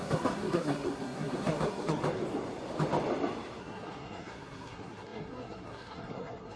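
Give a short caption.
Seoul Metro electric subway train running past close by, its wheels clacking over the rail joints in quick irregular runs.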